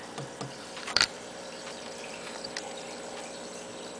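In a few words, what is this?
aquarium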